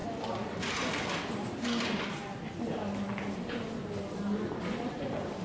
Inside of the main building of Hasedera building. You can hear tourists and children talking, as well as coins being thrown inside the prayer chest. Recorded with Zoom H2n
Kanagawa-ken, Japan